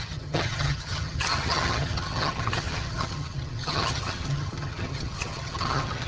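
Skis hissing and scraping over snow in uneven surges while the skier glides along, with wind buffeting the microphone as a heavy gusty rumble underneath.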